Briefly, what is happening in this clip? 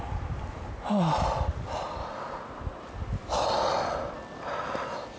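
A rock climber breathing hard with effort.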